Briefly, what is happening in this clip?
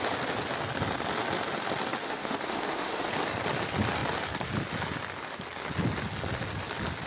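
Steady rain falling on a rooftop terrace garden, an even hiss of drops on leaves and plastic pots.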